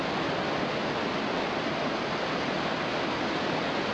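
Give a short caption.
The cascades of Iguazu Falls pouring down close by: a steady, unbroken rush of falling water with no change in level.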